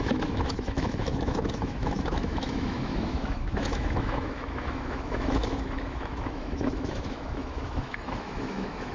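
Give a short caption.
Transition Sentinel mountain bike riding down a dirt trail: tyres rolling over rough ground, with frequent clicks, knocks and rattles from the bike over bumps, and wind rushing over the microphone.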